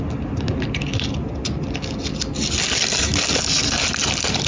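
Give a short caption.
A small soft plastic toy shell handled and opened with scattered small clicks.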